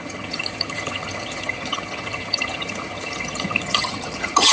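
Chicken and onion masala frying gently in separated oil in a pressure-cooker pot, a faint steady sizzle; the oil has left the masala, the sign that the masala is cooked through. Near the end a sudden loud clatter and scrape of metal in the pot.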